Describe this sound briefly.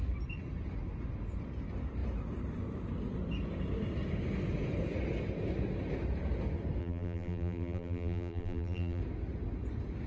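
Freight train cars rolling past: a steady rumble of wheels on rail with clatter over the rail joints and a few brief, high wheel squeals scattered at irregular intervals.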